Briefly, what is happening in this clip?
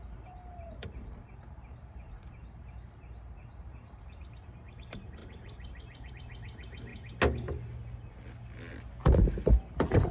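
Birds chirping faintly over a steady low hum.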